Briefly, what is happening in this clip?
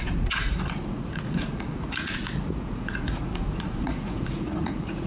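Irregular light clicks, taps and rustles of hands handling a Phomemo D30 label printer's plastic case and open cover while it is wiped clean with a cotton swab.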